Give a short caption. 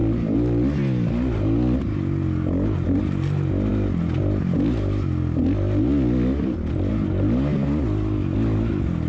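2022 GPX FSE300R's NC300 DOHC single-cylinder engine under riding load, its pitch rising and falling again and again as the throttle is opened and closed. Each time the throttle breaks open there is a slight miss before it barks, a momentary lean-out that the rider puts down to an undialed fuel-injection tune.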